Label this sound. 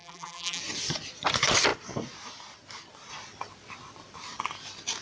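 paper pages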